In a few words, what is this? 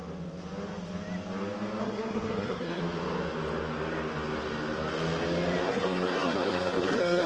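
speedway motorcycle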